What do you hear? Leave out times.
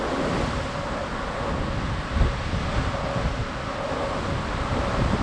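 Wind gusting and buffeting the microphone over the steady rush of the sea as a cruise ship cuts through choppy swells. A faint steady hum sits underneath.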